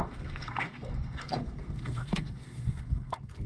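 A paddle dipping and pulling through the water beside a small boat moved by hand with its motor off: several splashes of the strokes and trickling water.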